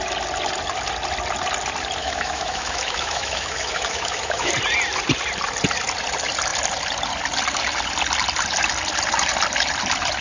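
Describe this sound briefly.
Small stream trickling steadily over a rocky step into a shallow pool.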